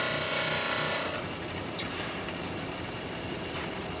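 Bench grinder wheel grinding the tip of a mild steel threading-tool blank in one continuous pass, a harsh hiss that stops suddenly about one and a half seconds in. After that only a quieter steady background noise remains, with a single click.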